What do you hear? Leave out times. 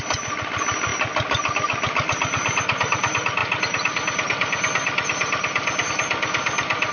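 Mitsubishi 11 single-cylinder, water-cooled horizontal diesel engine running unloaded, with a steady, even, rapid firing beat.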